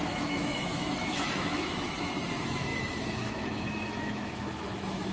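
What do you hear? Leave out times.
JX-3 high shear mixer (3 kW motor at 3000 rpm) running steadily with its rotor churning water in a stainless steel tank.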